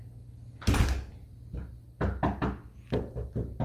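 A glass-paned door is pulled shut with a thump about a second in, followed by a run of about seven quick knocks on the door.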